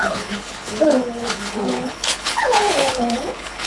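A spaniel whining in several cries that fall in pitch, the longest near the end.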